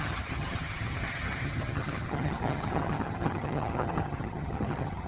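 Wind buffeting the microphone over the steady rush of heavy surf breaking on the beach, whipped up by an approaching hurricane.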